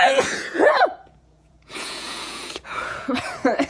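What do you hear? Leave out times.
A woman sneezing hard, part of a recurring sneezing attack.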